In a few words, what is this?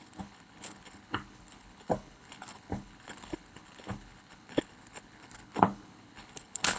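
playing cards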